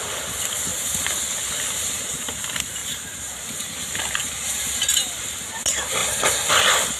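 A steady hiss as semolina goes into hot water in a karai (wok). About five and a half seconds in, a spoon knocks and scrapes against the pan a few times as the stirring starts.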